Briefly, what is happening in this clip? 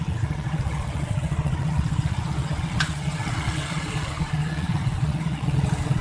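Train passing over a level crossing: a steady low rumble of passenger coaches rolling by.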